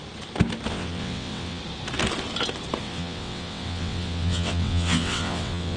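Boiled crawfish, corn and potatoes tumbling out of an enamel colander onto a newspaper-covered table: a scatter of knocks and clatters, over the steady hiss of heavy rain. A low rumble of thunder comes in about three and a half seconds in.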